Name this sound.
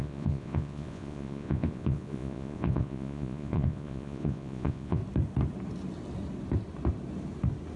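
fireworks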